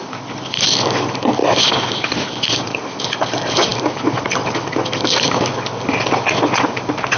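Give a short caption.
A person eating chicken hot pot with chopsticks: chewing and crunching mouthfuls, with irregular small clicks throughout.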